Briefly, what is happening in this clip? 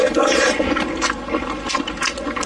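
Close-up eating of hot dry noodles with eel.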